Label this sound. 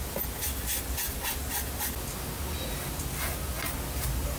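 handwork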